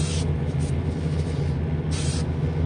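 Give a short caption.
Aerosol can of Testors Extreme Lacquer spraying in many short hissing bursts, grouped in runs, as a coat of lacquer is dusted onto a model car body in light passes. Beneath it runs the steady low hum of the spray booth's exhaust fan.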